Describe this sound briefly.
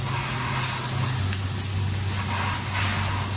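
400 W gantry laser cutting machine running as it cuts a wooden board.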